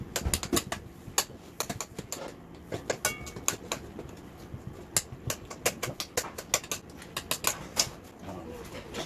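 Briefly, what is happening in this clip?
Metal spoon clicking and scraping against a metal springform cake tin as crushed biscuit crumbs are pressed down into a cheesecake base. The clicks come fast and irregular.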